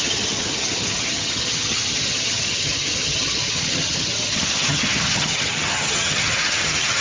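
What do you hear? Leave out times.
N gauge model train running on track: a steady hissing rattle of small wheels on the rails and the model's motor, with a few clicks over the track joints and points.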